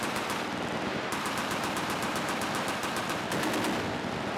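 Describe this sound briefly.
Full-auto machine gun fire, including a tripod-mounted water-cooled belt-fed machine gun.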